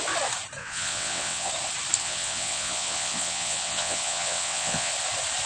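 Steady background hiss with no clear source. It dips briefly just under a second in, and there are a couple of faint ticks later on.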